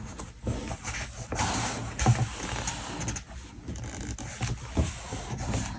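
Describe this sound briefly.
Hands rubbing and pressing a freshly glued picture flat onto a paper journal page: a faint rustle of paper and skin with scattered light ticks.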